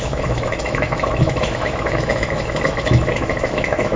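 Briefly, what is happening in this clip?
Tagine sauce with cracked green olives simmering in a metal pot, a steady fizz of small bubbles and pops.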